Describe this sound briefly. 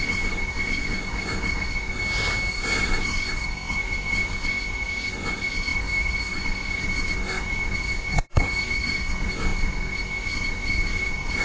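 A loud, steady high-pitched tone with a fainter overtone above it, over heavy rumbling noise.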